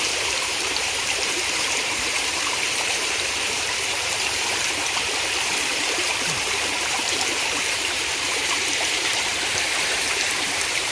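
Shallow river water running over rocks: a steady rush of flowing water.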